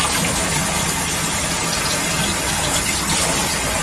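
Kitchen sink tap running steadily while hands are washed under it, with a brief knock right at the start.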